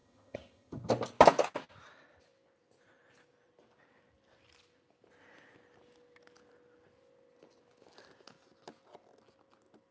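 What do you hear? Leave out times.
Hands and a small tool working at a stubborn small fitting on a mini fridge.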